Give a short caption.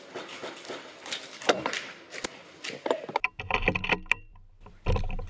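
Close handling noise from the player's own movement.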